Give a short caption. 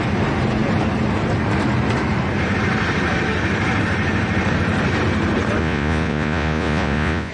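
Steady running noise of a moving passenger train heard from inside the coach: wheels on the rails with a constant rumble.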